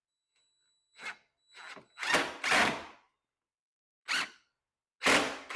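Cordless DeWalt impact driver run in short trigger bursts, about seven of them, as it drives a bolt tight into the UTV's roof panel.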